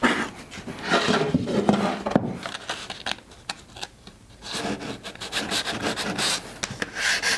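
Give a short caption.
Hand sanding with a small folded piece of sandpaper, scratched rapidly back and forth into a crack in a reclaimed pallet-wood board.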